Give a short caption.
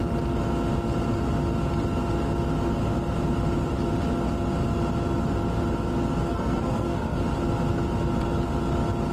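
Steady aircraft engine drone heard from inside the cabin: a constant rumble with several unchanging hum tones over it.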